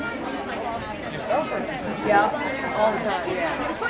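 Several people talking at once, with overlapping chatter and no single clear voice.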